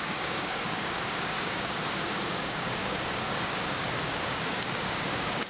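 Waterfall: a steady, even rush of falling water that cuts off suddenly near the end.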